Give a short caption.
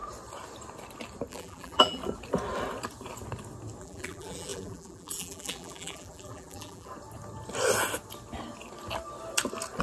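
Close-up chewing and biting of crispy fried sweet-and-sour pork (guobaorou), with scattered short clicks of chopsticks and a spoon against a glass bowl.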